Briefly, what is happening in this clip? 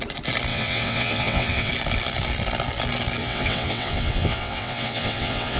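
MIG welder arc crackling steadily as a bead is run on a steel square-tube T-joint.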